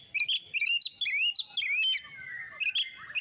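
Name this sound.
magpie-robin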